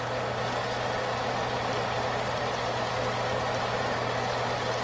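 Old electric well pump running steadily, a constant hum over a rushing noise, as it pulls muddy water from a newly jetted well. It sounds like it is dying and running down: all the pressure is gone.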